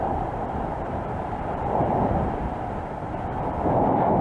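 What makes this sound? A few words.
wind noise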